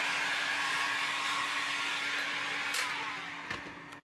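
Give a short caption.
Electric hot air gun blowing steadily, a rushing fan noise over a steady motor hum.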